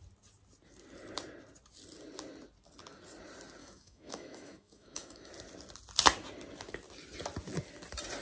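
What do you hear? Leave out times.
A sticker being picked at and peeled off a new drinking cup.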